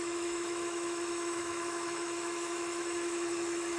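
A motor's steady whine, one constant mid-pitched tone over an even hiss, running without change.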